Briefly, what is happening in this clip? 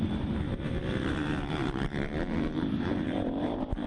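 Motocross dirt bike engine heard from the rider's helmet, revving up and dropping off again and again as it accelerates, shifts and slows through the track's corners and jumps.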